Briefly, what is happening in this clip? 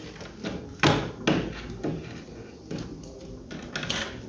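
Hands unplugging and handling a scooter's voltage regulator wiring: plastic multi-pin connectors and cables clicking and knocking. Several sharp clicks.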